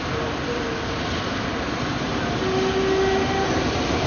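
Steam locomotive running slowly toward the listener, its rumble growing steadily louder. A few faint, thin, high tones sound over it, mostly in the second half.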